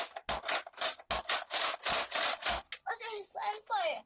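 Loud rubbing and scraping handling noise, with a few low thumps, as a plastic Nerf blaster is moved about right against the phone's microphone; a child's voice comes in near the end.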